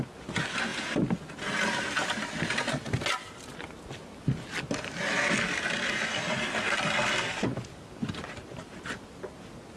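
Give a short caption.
Metal shovel blade scraping crusty ice off a wooden plank deck: long rasping scrapes mixed with many sharp knocks and chops of the blade on ice and boards.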